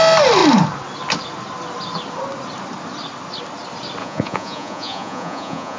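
Electric hydraulic pump motor of a tilt and trim ram whining at a steady pitch, then winding down to a stop within the first second. After that only faint background with a few small clicks and faint high chirps.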